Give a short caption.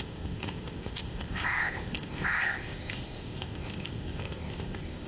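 Crows cawing over and over, mostly in pairs of short calls.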